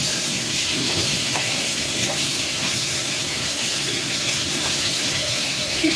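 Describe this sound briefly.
Pieces of fish frying in hot oil in a non-stick pan, a steady sizzle, with a few light taps of a spatula as the pieces are turned over.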